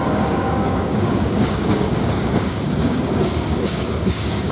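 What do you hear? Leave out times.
BNSF freight train rolling past close by.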